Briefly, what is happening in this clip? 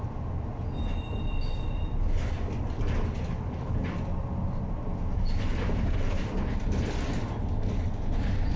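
Interior of a MAN natural-gas city bus under way: steady low rumble of the engine and road, with rattling and knocking from the body and fittings.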